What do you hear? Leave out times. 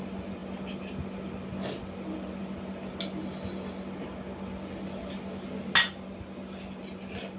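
Metal forks clinking and scraping against stainless steel plates and bowls while eating.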